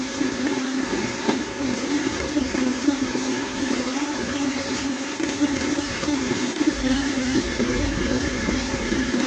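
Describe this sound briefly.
Single-disc rotary floor scrubber running steadily: its motor hums and its spinning brush scrubs a soaked rug.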